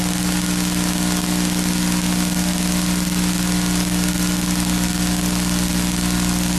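Steady hiss with a low electrical hum: the background noise of the recording, with no other sound in it.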